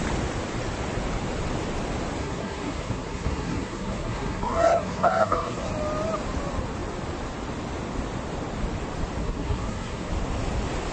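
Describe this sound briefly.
Ocean surf washing over a rocky shore, with wind buffeting the microphone.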